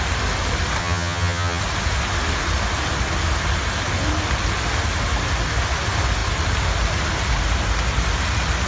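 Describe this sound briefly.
Multiple jets of an illuminated fountain spraying and splashing water back into the pool: a steady rushing hiss, over a constant low rumble.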